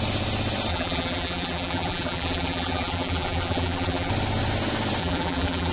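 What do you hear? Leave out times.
Large band sawmill running with a steady mechanical drone while sawing cananga (ylang-ylang) logs into beams.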